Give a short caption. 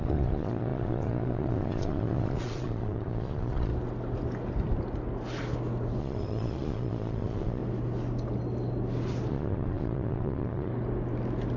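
Steady low roar of fast-moving water below a dam, with a few light clicks scattered through it.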